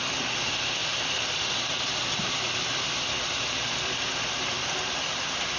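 Marinated chicken pieces sizzling in a stainless steel frying pan, a steady, even hiss.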